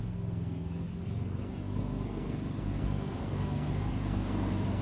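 Jet boat engine running steadily under load, over the rush and splash of whitewater rapids.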